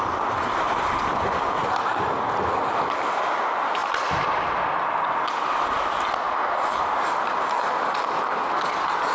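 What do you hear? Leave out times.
Ice skate blades scraping and gliding on rink ice during hockey play.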